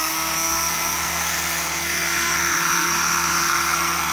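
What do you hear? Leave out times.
Thunder Tiger AH-1 Cobra radio-controlled scale model helicopter.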